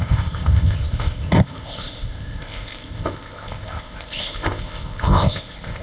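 Canoe being paddled on calm water: paddle strokes and water sloshing and lapping at the hull, with a few sharp knocks, the loudest a pair near the end.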